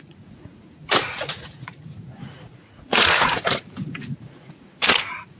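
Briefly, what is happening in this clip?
Dry dead cedar branches cracking and snapping as they are broken off the tree.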